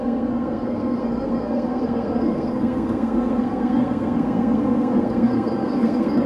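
Steady machine hum of trains standing at the station platform. Twice an insect chirps in fast, even pulses, each spell lasting about two seconds.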